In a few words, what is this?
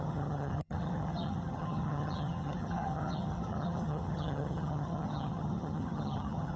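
bird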